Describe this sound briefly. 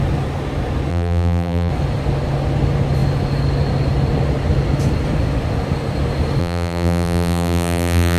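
Steady city road traffic, with cars, taxis and buses driving along a multi-lane street under a constant low engine hum.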